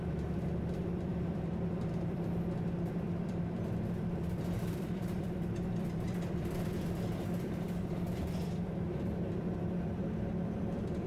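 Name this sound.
vehicle interior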